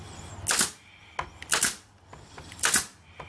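P625-A pneumatic pin nailer firing four times, about a second apart, each shot a sharp snap driving a pin into the wooden jig blocks.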